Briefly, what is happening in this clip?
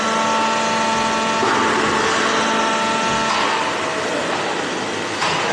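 Slaughter-line machinery for cattle hide removal running with a steady mechanical hum.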